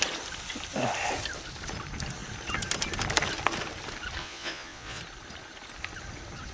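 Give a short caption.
Mountain bike rolling down a loose dirt and gravel track: tyres crunching over stones and the bike rattling with sharp clicks and knocks, over a steady rumble of wind on the microphone.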